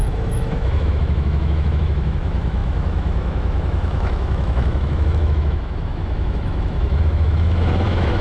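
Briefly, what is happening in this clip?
Steady engine and tyre noise of a car being driven, heard from inside the cabin: a continuous low drone with road hiss.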